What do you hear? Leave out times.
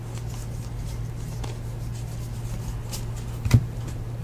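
Baseball trading cards being handled and flipped through by hand: faint card-on-card sliding with a few soft clicks.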